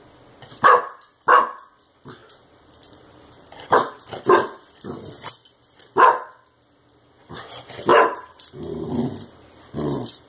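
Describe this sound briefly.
Clumber spaniel puppy barking at a compressed air duster can: about six short, sharp barks.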